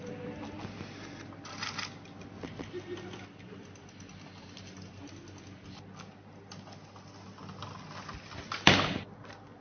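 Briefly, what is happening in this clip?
Die-cast toy cars being handled on a styrofoam base: scattered small clicks, scrapes and rattles.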